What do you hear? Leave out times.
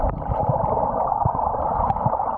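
Sea water heard underwater: a steady muffled rush with bubbling and irregular low knocks.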